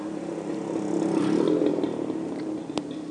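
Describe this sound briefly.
Street traffic heard while riding along: motorcycle and car engines swell and fade as they pass.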